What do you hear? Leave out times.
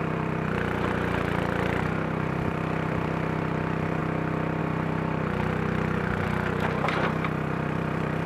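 Engine of a hydraulic bandsaw mill running steadily while the hydraulics roll a large log over on the deck, its note shifting a little as the load changes.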